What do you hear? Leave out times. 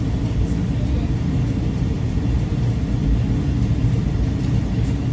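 Steady low rumble of background room noise in a large metal building.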